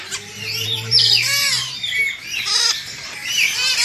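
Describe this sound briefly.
A cage of green parrots calling together: many short, rising-and-falling squawks and chatter, overlapping without pause.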